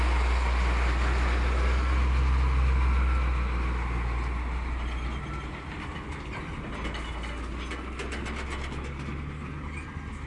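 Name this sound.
truck engine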